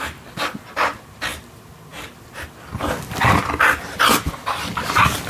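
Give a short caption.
A blue-nosed pit bull and a husky play-fighting up close: irregular panting and mouth noises with scuffling on the bedding.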